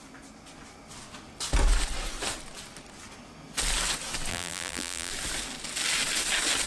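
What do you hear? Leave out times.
Plastic film wrapped tightly around a head of iceberg lettuce crinkling and rustling as hands handle and unwrap it, with a couple of sharp knocks on the wooden table.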